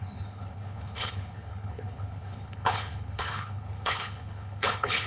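Grated carrot being scraped off a dish into a stainless steel mixing bowl of flour: about six short scraping rasps of utensil on dish, over a low steady hum.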